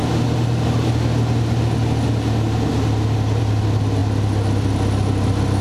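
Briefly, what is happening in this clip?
Van's RV light aircraft's piston engine and propeller droning steadily in the cockpit, its pitch shifting slightly up and down a few times as the plane flies aerobatic manoeuvres.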